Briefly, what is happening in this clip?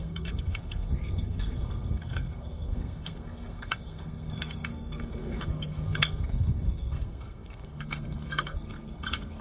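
Metal parts of a horse-drawn 'Le Simplex' seed drill and the horse's harness chains clinking and jangling irregularly as the drill is pulled across tilled soil.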